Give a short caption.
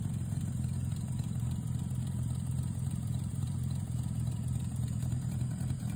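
Turbocharged Toyota 1JZ inline-six engine idling steadily.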